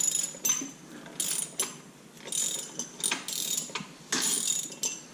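Ratchet wrench on the crankshaft nut clicking in about six short bursts as the engine is turned over by hand.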